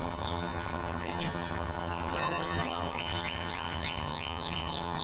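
Outdoor propane wok burner running with a steady hiss, with a few sharp knocks, and a bird calling a quick series of about eight high chirps from about three seconds in.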